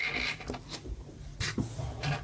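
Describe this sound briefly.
Handling of a small rock.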